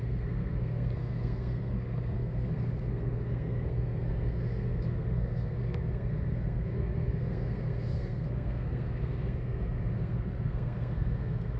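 Steady low rumble with a faint hiss above it and no gusts or breaking waves; a single faint click about six seconds in.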